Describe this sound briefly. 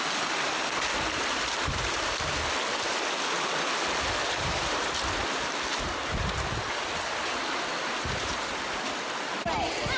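The Virgin River rushing over rocks in the Zion Narrows: a steady rush of running water, with a few low bumps now and then.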